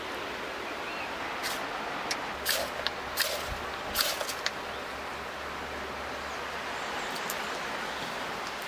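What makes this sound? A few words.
campfire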